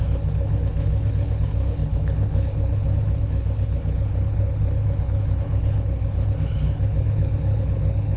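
Motorcycle engine idling with a steady, even low running note, no revving.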